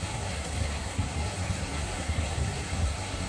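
Heavy diesel engine of construction machinery running steadily with a low rumble, alongside concrete pile pouring.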